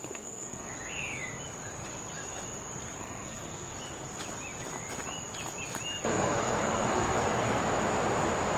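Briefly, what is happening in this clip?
Forest ambience of insects: a steady high insect trill.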